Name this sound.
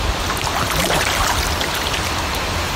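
swan splashing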